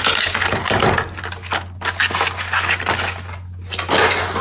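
Clear plastic blister packaging crinkling and crackling as it is handled, in three bursts with short pauses between them.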